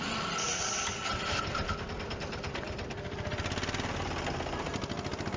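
Mechanical rubbing and rattling from hand work on a TVS Raider 125's rear wheel and chain area, over a steady hum; a fast, even rattle sets in about a second in.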